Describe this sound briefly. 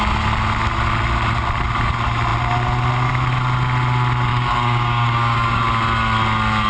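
Rotax Max 125 single-cylinder two-stroke kart engine heard onboard at racing speed. Its pitch climbs and falls several times as it revs up along the straights and drops off into the corners.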